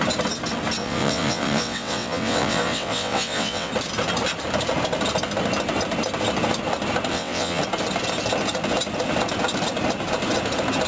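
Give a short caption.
Caterpillar 320D2 hydraulic excavator travelling on steel tracks: its diesel engine runs steadily under a continuous rattle and clatter of the track links.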